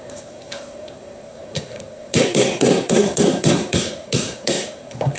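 Small hammer tapping on a Smith & Wesson M&P pistol frame: about a dozen quick, sharp taps, a few per second, starting about two seconds in.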